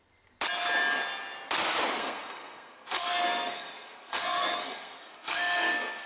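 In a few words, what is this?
pistol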